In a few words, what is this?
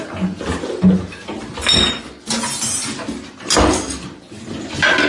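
kittens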